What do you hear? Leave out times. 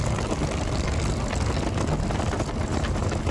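Harley-Davidson Fat Bob 114's Milwaukee-Eight V-twin, fitted with an S&S cam and S&S exhaust, running steadily at road speed, with wind rushing over the microphone.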